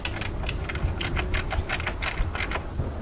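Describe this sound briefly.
Hand screwdriver turning a large-headed screw through the steel saw blade into the wooden base.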